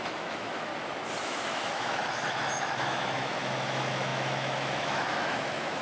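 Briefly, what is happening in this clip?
Union Pearson Express diesel multiple-unit train pulling away: its diesel engines running with a low steady hum, with thin high squeals from the wheels on the track.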